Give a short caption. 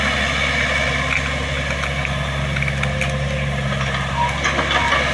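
Komatsu PC45MR mini excavator's diesel engine running steadily while it digs.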